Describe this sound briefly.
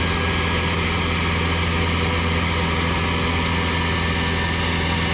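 Diesel engine of heavy paving equipment running steadily with a constant low hum.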